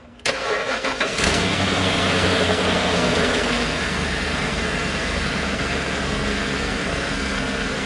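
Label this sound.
truck engine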